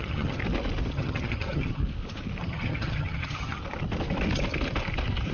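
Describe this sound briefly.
2020 Norco Sight full-suspension mountain bike riding fast down a rough dirt trail: a steady rushing noise of tyres on dirt and air, with frequent knocks and clatter from the bike as it rolls over roots and rocks.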